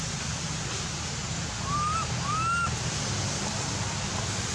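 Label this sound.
animal call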